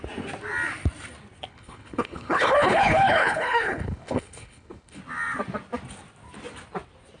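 Aseel rooster crowing once, a long call about two and a half seconds in that falls in pitch at the end, with a few shorter calls before and after it.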